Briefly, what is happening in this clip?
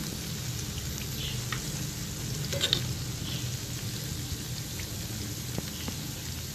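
Aloo pakoras deep-frying in hot oil in a nonstick pan, a steady sizzle, with a few light clicks of metal tongs as the fritters are lifted out.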